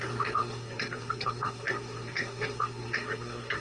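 Paintbrush dabbing and tapping paint onto the painting to build up bushes: light, irregular ticks, about three or four a second, over a steady low electrical hum.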